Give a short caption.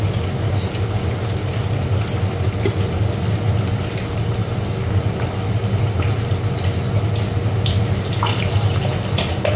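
Fish frying in hot oil: a steady sizzle with scattered small pops over a low steady hum.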